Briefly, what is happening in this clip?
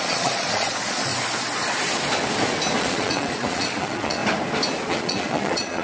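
Steam train passing close by: a steady hiss of steam and the rumble of passenger coaches rolling past, with scattered wheel clicks over the rail joints.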